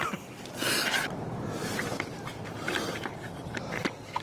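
Floor jack's wheels rolling and scraping over a concrete floor, loudest about a second in, followed by scattered light clicks and knocks.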